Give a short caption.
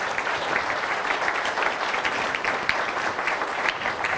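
Audience applauding, a room full of people clapping.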